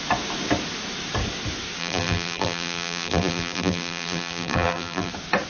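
Irregular small metal clicks and taps as a new piston is fitted onto a connecting rod held in a bench vise. One louder metallic clink with a brief ring comes about four and a half seconds in.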